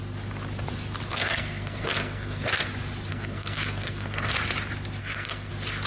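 Thin Bible pages being handled and turned close to a lectern microphone: a series of short papery rustles and swishes, the loudest about one to two and a half seconds in, over a faint steady low hum.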